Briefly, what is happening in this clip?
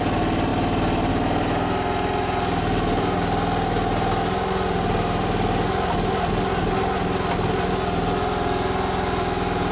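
Briggs gas engine of a KYMRON XH14 mini excavator running steadily while it digs, with its hydraulics working. The engine note swells briefly a few times as the hydraulics load up.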